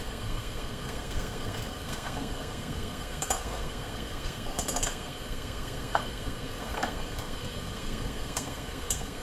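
A few light clicks from a laptop's keys or touchpad, spaced a second or more apart, over faint steady background noise.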